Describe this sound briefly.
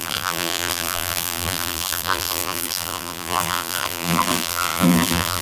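Doberman Pinscher puppies making small vocal sounds as one mouths a hand, over scattered crackles of paws moving on dry leaves and gravel.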